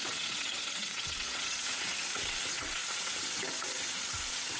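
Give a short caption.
Crushed shallots sizzling in hot oil in a kadai, while a steel spoon scrapes and knocks against the pan as it stirs them.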